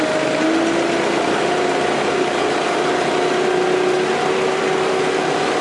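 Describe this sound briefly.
Several freshly rebuilt Stihl BR600 backpack blowers' 4-MIX engines running together, loud and steady.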